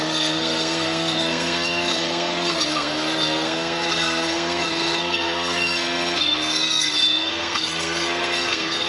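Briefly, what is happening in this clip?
Gas brush cutter fitted with a saw blade, its engine running at high revs and sagging briefly in pitch several times as the blade takes load in thick weeds.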